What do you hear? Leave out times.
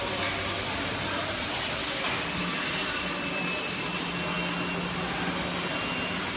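Foam block compression and roll-packing machine running with a steady mechanical hum.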